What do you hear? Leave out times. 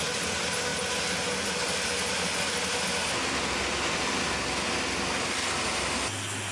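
Diesel engines of road-repair machinery running: a road-milling machine and a road roller, steady and loud.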